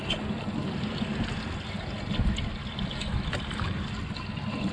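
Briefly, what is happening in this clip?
A boat's engine running with a steady low hum, with water sloshing and splashing around the hull and scattered small knocks.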